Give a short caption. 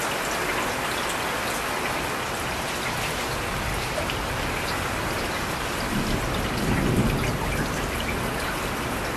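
Steady heavy rain pouring down, a continuous hiss with individual drops ticking, and a few soft low swells in the background.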